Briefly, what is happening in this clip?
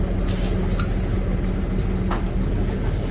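Steady low mechanical hum with indistinct background voices, and scattered light clinks of a spoon and fork on a plate.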